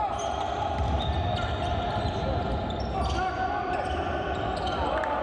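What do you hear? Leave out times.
Basketball game sounds in a large echoing sports hall: the ball bouncing on the hardwood court during live play, with wordless voices calling out.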